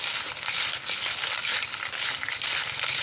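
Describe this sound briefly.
Crisp fried diving beetles clicking and rustling against each other and a plastic plate as fingers rake through them: a fast, irregular run of small dry clicks.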